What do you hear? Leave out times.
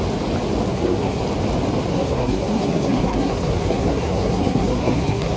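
Stream water rushing steadily, an even unbroken noise.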